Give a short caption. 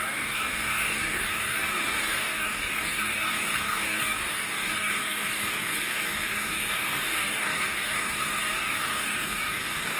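Ski-Doo snowmobile engine running steadily at speed, heard from the rider's seat.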